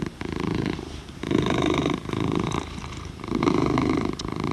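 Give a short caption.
Domestic cat purring loudly and steadily, the purr swelling and fading with each breath in and out.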